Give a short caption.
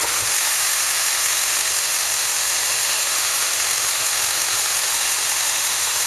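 Ford Super Duty pickup's engine idling steadily, heard close up under the open hood.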